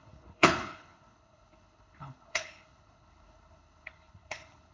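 Manual nameplate marking machine clacking as its character wheel and stamping handle are worked: three sharp metallic strikes about two seconds apart, the first the loudest and ringing briefly, with two lighter clicks just before the last.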